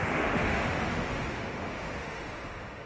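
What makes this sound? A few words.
ocean surf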